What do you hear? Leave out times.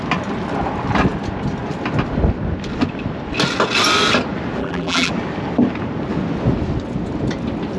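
Steady low outdoor rumble with scattered clicks and metallic knocks of hand tools as work is done in a pickup truck's front wheel well.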